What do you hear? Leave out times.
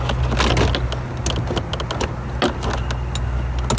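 Irregular small metallic clicks and taps of a hand tool tightening a car side mirror's mounting screws, over a steady low hum.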